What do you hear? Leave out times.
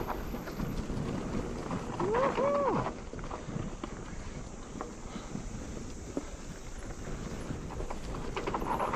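Mountain bike riding fast down a dirt forest singletrack: a steady rush of tyres on dirt and wind on the microphone, with knocks and rattles from the bike over the rough trail.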